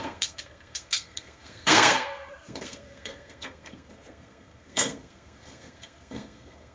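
Scattered metallic clicks, knocks and clatter of hands working on an evaporator fan motor's mounting hardware. A louder clank comes about one and a half seconds in, and a sharp knock a little past halfway.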